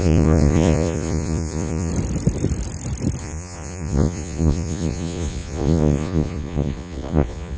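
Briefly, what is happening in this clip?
Riding a bicycle on a paved path: wind rumbling on the microphone and the bike's rattle and tyre noise.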